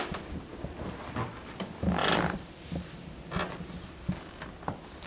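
Side-posture chiropractic back adjustment on a padded table: a few short, sharp clicks and knocks from the body and table, with one longer, louder rush of noise about one and a half seconds in.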